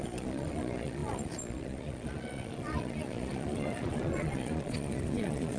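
Outdoor street ambience of scattered chatter and calls from passing cyclists and pedestrians over a steady low rumble.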